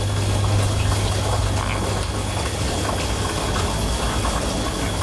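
A machine running steadily and loudly: a low, even hum under a constant hiss.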